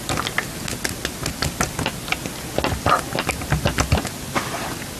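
Rainbow slime being squeezed and kneaded by hand, giving an irregular run of small clicks and pops, several a second, that stop about a second before the end.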